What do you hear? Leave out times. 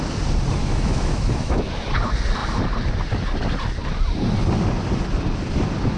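Wind rushing over a camera microphone while skiing downhill fast, mixed with the hiss and scrape of skis carving turns on snow, swelling and easing with each turn.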